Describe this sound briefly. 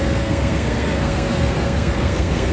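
Steady low rumble of a ship underway, with wind buffeting the microphone and water wash, and a faint steady hum over it.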